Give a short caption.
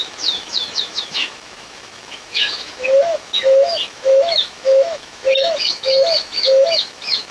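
Several wild birds singing in native woodland.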